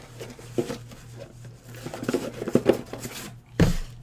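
Shrink-wrapped cardboard boxes of trading cards being handled and set down on a stack on a table: scattered light knocks and rustles, then a louder thud near the end, over a steady low electrical hum.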